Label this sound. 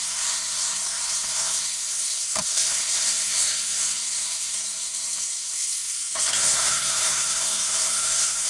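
electric screwdriver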